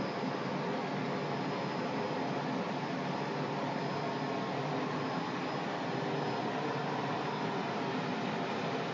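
Circular knitting machine for leggings running: a steady mechanical whir with a faint high-pitched tone held throughout.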